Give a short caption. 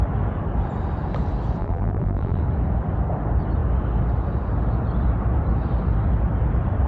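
Steady low outdoor background rumble, with a few faint distant bird calls.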